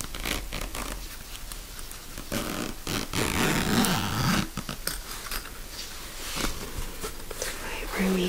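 The zipper of a neoprene bag being run along its track for about two seconds, starting about two seconds in. Light handling rustles come before it, and a soft voice starts near the end.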